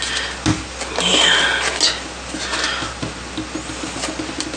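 Cardstock being handled while box tabs are glued together: soft rustling with a sharp tap about two-thirds of a second in and a few small clicks, over a low steady hum.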